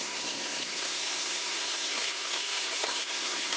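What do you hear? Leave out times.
Batter-coated bitter gourd deep-frying in hot oil.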